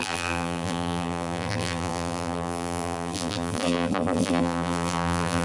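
Needle-nose pliers and small broken pieces of hard plastic Duplo set down on a steel tool chest top: one sharp clack about three and a half seconds in, then a few lighter clicks, over a steady low hum.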